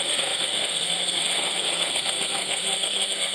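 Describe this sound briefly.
FPV quadcopter's electric motors and propellers whirring, heard close up from the camera on board.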